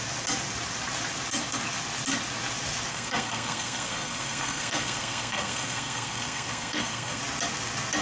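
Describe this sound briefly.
Thin beef slices frying on a hot flat grill plate.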